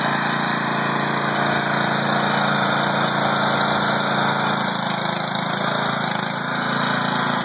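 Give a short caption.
Small petrol engine of a motorised muck truck (power wheelbarrow) idling steadily.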